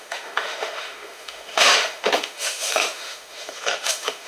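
A cardboard advent calendar door being pried open, with small crackles and tearing and one sharp snap of the cardboard giving way about two seconds in.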